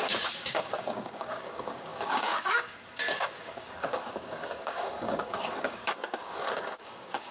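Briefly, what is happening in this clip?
Skateboard wheels rolling on concrete ramps, with a number of sharp clacks from the board striking the concrete and coping.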